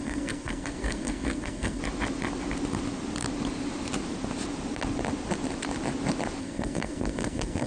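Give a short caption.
Bamboo ear pick scratching close to the microphone: rapid little scraping strokes in runs, with brief pauses in between.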